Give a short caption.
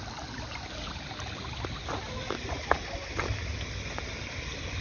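Shallow stream trickling over stones.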